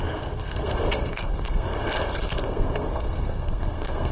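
Fishing pliers clicking against a crankbait's hooks while unhooking a small bass: a few faint, sharp clicks, the sharpest about one and a half seconds in.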